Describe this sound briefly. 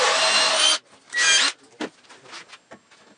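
A drill boring a concealed-hinge cup hole into a wooden cabinet door with a Forstner bit through a drilling jig, the motor whining steadily as it cuts.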